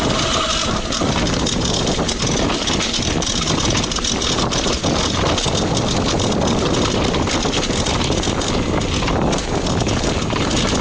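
Mountain bike riding fast down a dirt trail: steady tyre rumble over dirt and rocks with constant rattling and clattering of the bike.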